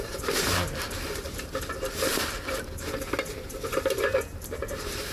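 Nylon drawstring stuff sack rustling as hands open it, with light clicks and clinks from the titanium frying pan and stove inside. The rustling swells loudest twice, about half a second in and just past two seconds in.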